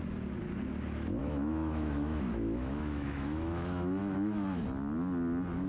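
Motocross bike engine heard close from the bike, revving hard with its pitch climbing and dropping every second or so as the throttle opens and closes.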